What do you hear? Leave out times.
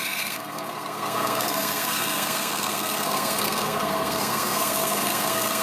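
Benchtop bandsaw running with a steady motor hum while a small piece of wood is fed into the blade.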